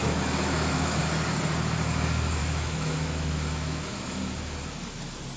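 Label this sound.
vehicle engine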